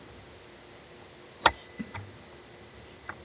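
A single sharp click about one and a half seconds in, followed by a few fainter ticks, over a quiet steady hiss.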